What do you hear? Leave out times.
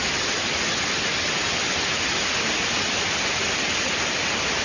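Steady rush of water from a cascading waterfall stream, an even hiss with no break.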